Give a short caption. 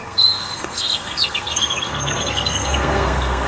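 Clicks and knocks of the Garrard 3000 turntable's metal platter being lowered onto its centre spindle and drive gear and seated, about a dozen in all.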